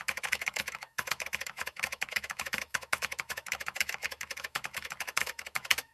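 Fast typing on a laptop keyboard: a quick, uneven run of key clicks that stops shortly before the end.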